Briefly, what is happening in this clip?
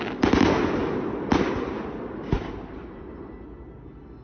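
Aerial firework bursts.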